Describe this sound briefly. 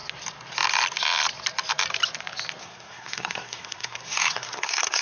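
Cordless drill driving flathead screws into the dog house's interior panels in a series of short bursts, some with high squeals as the screws bite.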